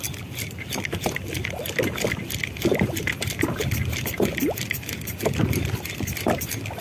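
Small waves lapping and plopping against the side of a small fishing boat, in short irregular splashes, with cloth rustling close to the microphone.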